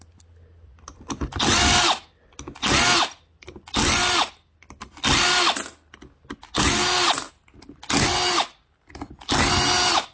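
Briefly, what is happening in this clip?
A cordless power driver with a T20 Torx bit backs the screws out of an Ariens snowblower differential housing.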